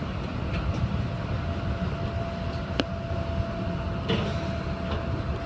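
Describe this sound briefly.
Commuter train running, heard from behind the driver's cab: a steady low rumble with wheels clicking over rail joints.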